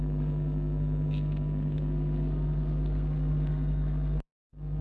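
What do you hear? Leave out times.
Steady electrical mains hum with a buzzy edge, and a couple of faint ticks.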